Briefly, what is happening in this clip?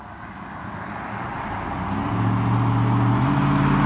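A pickup truck driving past on the street.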